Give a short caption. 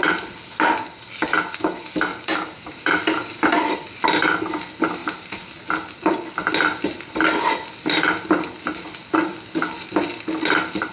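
Shallots and garlic being stirred in a hot metal pan.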